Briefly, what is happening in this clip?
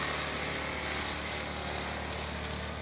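Denis Cimaf 180Di disc mulcher on a John Deere 333G compact track loader grinding a tree trunk into chips: the loader's diesel engine working hard under load with the rapid chatter of the cutter teeth tearing into wood.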